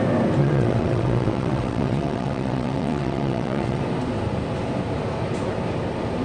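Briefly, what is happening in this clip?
Gillig BRT clean-diesel transit bus heard from inside the cabin while under way: steady engine and road noise.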